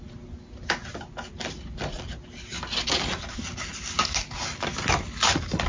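Paper rustling with short crackles of backing being peeled off double-sided tape, scattered and light at first, then busier and louder in the second half.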